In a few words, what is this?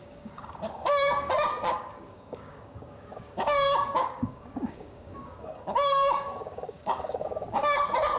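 chicken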